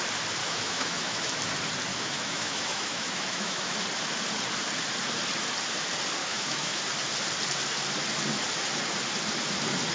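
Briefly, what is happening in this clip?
Heavy rain pouring steadily onto a paved street and garden plants: an even hiss with scattered individual drop ticks.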